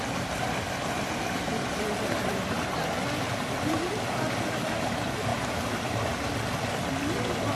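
Shallow stream running over rocks, a steady wash of water, with faint voices of people in the background.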